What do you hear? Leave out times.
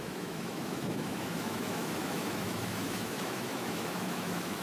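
Steady rush of churning water from a fishing boat's wake while the boat is underway, with wind buffeting the microphone.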